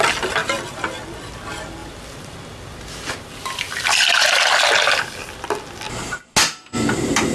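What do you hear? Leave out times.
Wire whisk beating hot lemon syrup into egg yolk, sugar and cornstarch in a glass bowl: rapid clinking of the wires on the glass and sloshing liquid, in two long stretches as the syrup is added in two parts. A shorter splash of liquid follows, and a few sharp knocks of the pan.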